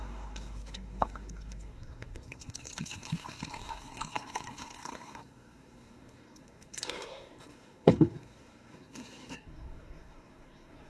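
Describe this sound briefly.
Several sharp knocks and clinks.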